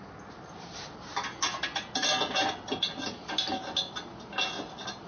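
Red steel tube frame of an engine stand being handled during assembly, its parts knocking together in a run of irregular, ringing metallic clinks and rattles that start about one and a half seconds in.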